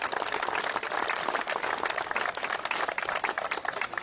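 A small crowd applauding, with many hands clapping densely and steadily.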